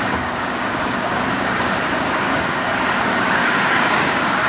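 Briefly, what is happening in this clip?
Orion V CNG transit bus under way at a steady speed: its natural-gas engine running steadily under load, mixed with continuous road and tyre noise.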